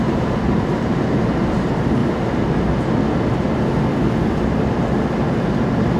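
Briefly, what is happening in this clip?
Steady running noise inside a JR Kyushu 800 series Shinkansen car at speed: an even low rumble that does not change.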